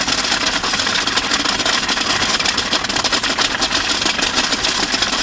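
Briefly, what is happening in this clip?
A drum kit and electric and bass guitars dragged along wet asphalt, the guitars' signal recorded through the line and the drums through an overhead mic.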